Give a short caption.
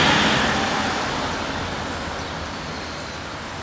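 A motor vehicle's engine.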